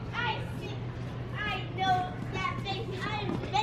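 Children's voices: short, high calls and chatter as they play, over a steady low hum.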